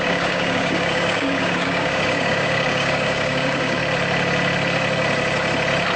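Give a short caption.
Mahindra 1626 compact tractor's diesel engine running steadily.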